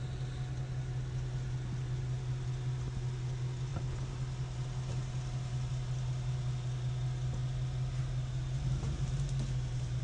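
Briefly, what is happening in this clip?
Land Rover Defender's engine revving up and down several times while stuck in mud.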